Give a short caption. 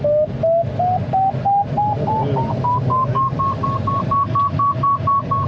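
Audio variometer in an ASK 21 glider beeping rapidly.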